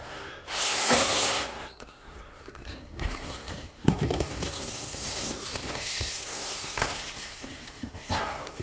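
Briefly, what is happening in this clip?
A long metal standing-seam roofing panel sliding along a wooden track, giving scraping, hissing rushes with a few sharp knocks and rattles.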